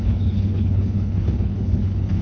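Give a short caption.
Intercity bus running at road speed, heard from inside the cabin: a steady low drone of engine and road noise.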